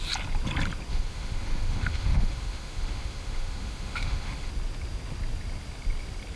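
River water lapping and sloshing close to the microphone around a person wading waist-deep, over a steady low rumble, with a few short splashes.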